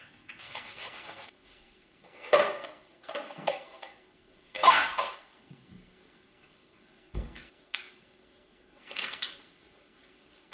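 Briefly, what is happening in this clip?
Dishes and kitchen utensils being handled on a counter.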